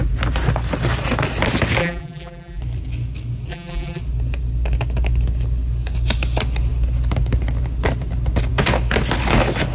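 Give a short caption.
Paper bag being handled and cut open with scissors: clusters of short snips, rustling and crinkling of the paper that come and go, over a faint steady low hum.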